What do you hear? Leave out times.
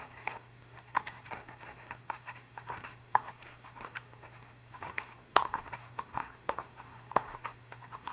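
A small metal tool scraping and picking at pressed eyeshadow pans in a plastic palette, crumbling the powder: irregular clicks, taps and short scratches.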